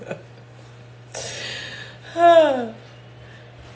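A woman's laughter tails off, then a breathy exhale comes about a second in, followed by a short, loud vocal sigh that falls in pitch.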